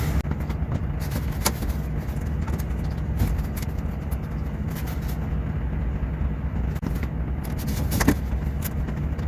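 Steady low hum of air conditioning and cooling fans in a data-center server rack, with a few scattered light clicks and knocks.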